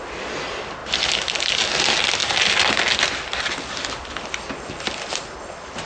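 Plastic vapour-barrier film crinkling as a hand lifts and rubs it at the edge of the door panel, starting about half a second in and lasting a couple of seconds. A few small clicks follow.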